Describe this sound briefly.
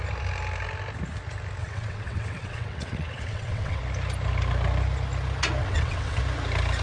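A farm tractor's diesel engine runs steadily under load while pulling a disc harrow through tilled soil. A few brief louder bursts stand out.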